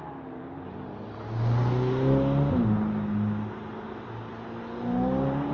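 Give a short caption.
Several Ferrari mid-engined V8 sports cars, among them a 360 and F430s, accelerating hard one after another. Each engine note climbs steeply and drops back at every upshift before climbing again.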